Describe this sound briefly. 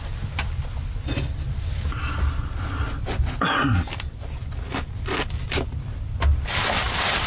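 Water poured into an enamel bowl, with scattered knocks and clatter from handling things on a wooden table.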